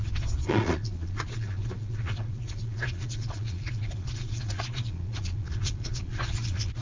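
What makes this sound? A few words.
slime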